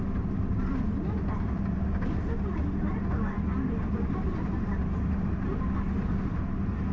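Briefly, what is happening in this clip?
Steady engine drone and road noise inside a moving city bus, its engine note shifting up and down a few times.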